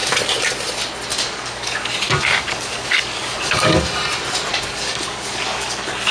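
Goins king snake coiling around a thawed mouse among enclosure décor: faint scattered rustles and scrapes, with two soft knocks about two and three and a half seconds in.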